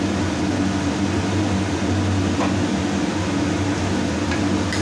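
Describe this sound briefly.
Metal ladle stirring beans curry in a pressure cooker pot, with scattered clinks and scrapes of the ladle against the metal pot over a steady low hum.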